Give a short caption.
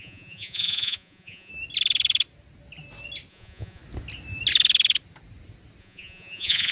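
Female prenjak calling continuously in a loud, rapid series.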